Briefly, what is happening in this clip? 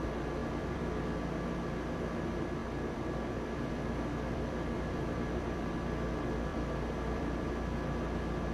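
A steady mechanical hum: an even rumble with several held tones above it, unchanging in level.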